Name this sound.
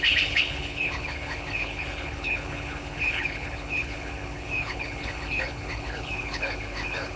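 bird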